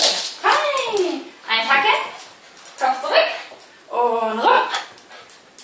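Small dog giving a run of about five barks and whines, some of them sliding down in pitch.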